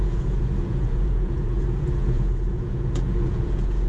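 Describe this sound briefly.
Steady road noise inside the cabin of an electric Tesla Model 3 cruising at highway speed: a low rumble of tyres on pavement with wind rushing past the body, and no engine note.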